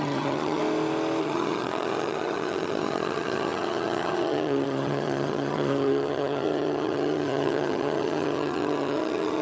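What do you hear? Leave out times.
Big-block Chevy 540 V8 of a mega truck held at high revs under full load in a tug-of-war truck pull.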